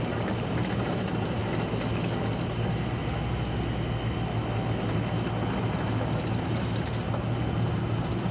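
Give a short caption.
A 1998 IHI 35J mini excavator's diesel engine runs steadily under load while the machine travels on its tracks, with a continuous mechanical clatter.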